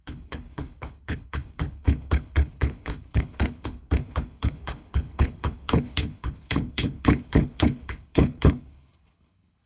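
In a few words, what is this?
axe chopping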